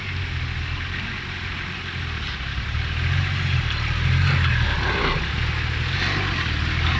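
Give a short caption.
Nissan Patrol Y60 on 37-inch tyres crawling slowly over rocks out of a creek, its engine running low and steady and getting louder as it climbs closer.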